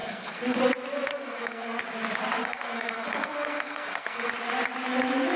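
Audience clapping in time, about three claps a second, over a group of voices singing.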